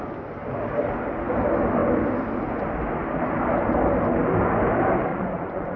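An airplane flying past: steady engine noise, a little louder through the middle.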